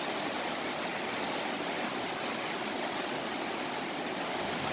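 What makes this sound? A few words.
river rapids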